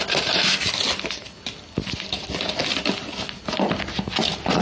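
Crinkling and rustling of a cardboard box and its plastic packing wrap being handled by hand while a bottle is pulled out, with louder crinkles near the end.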